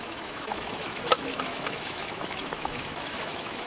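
Chicken deep-frying in oil in a gamasot cauldron: a steady sizzle with fine crackling, and one sharp click about a second in.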